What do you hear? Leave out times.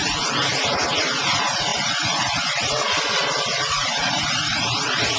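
Loud, steady rushing of a fast flooded river as a log-laden truck fords it, with a sweeping, whooshing swirl running through the noise.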